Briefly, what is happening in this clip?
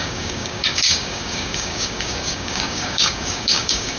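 Sharp metallic clicks and clinks of hand tools being handled at a bare engine block.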